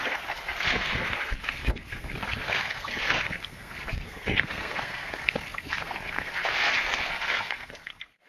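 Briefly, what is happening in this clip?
Wind buffeting the microphone and choppy lake water splashing around a sea kayak as it is paddled.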